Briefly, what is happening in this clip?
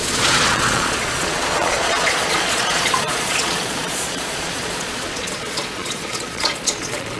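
Silicone whisk stirring milk into a roux in a saucepan, a steady liquid swishing as béchamel sauce is made.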